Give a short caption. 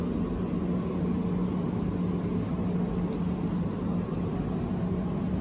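Spray booth ventilation fans running: a steady rush of air with a constant low hum.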